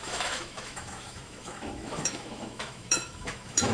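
Light clinks and knocks of kitchen utensils and dishes being handled, with a few sharp clicks through the middle and near the end.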